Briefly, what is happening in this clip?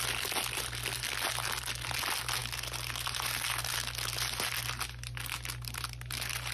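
Clear plastic packaging crinkling and crackling, with many small irregular ticks, as a sleeve of diamond painting drill packets is handled.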